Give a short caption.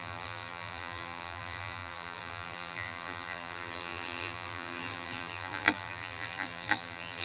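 Insects trilling steadily, with a regular pulsing chirp over a constant high tone, and a few sharp clicks.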